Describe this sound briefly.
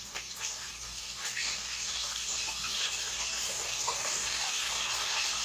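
Bacon sizzling in a frying pan: a steady hiss that slowly grows louder, with a few small pops.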